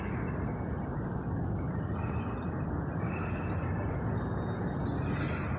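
A steady low rumbling noise of unknown origin, with a few faint higher sounds coming and going.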